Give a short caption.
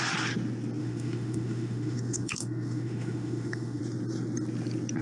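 Chewing and crunching of food close to the microphone.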